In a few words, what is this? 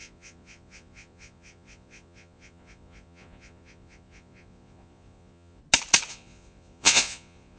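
shotgun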